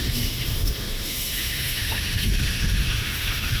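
Water sprinkling from the rose of a plastic watering can onto loose, freshly turned soil: a steady, soft hiss.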